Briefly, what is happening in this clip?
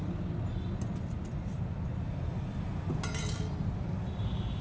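Steady traffic rumble from a busy road, with a few clinks of a steel ladle against steel serving pots.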